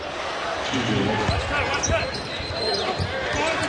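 Basketball arena crowd murmuring during live play, with a few thuds of the ball bouncing on the hardwood court and indistinct voices.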